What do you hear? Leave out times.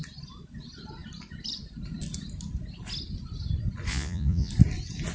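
Small birds chirping over a steady low rumble. Hands handling a fishing hook and line make a few short rustles and scrapes.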